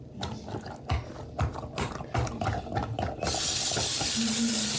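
A quick run of knocks and taps, then a bathroom sink faucet is turned on about three seconds in and water runs steadily into the basin.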